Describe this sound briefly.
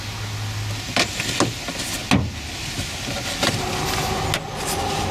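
Plastic rear side trim panel of a Scion tC being pulled off by hand.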